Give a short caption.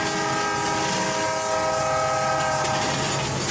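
Canadian Pacific SD60 diesel locomotive sounding its horn in four blasts, long, long, short, long, the standard warning for a grade crossing, over the steady rumble of the diesel engines.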